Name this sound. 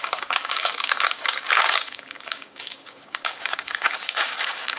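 plastic packet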